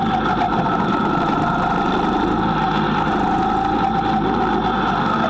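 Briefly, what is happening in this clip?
Go-kart engine running loud and steady.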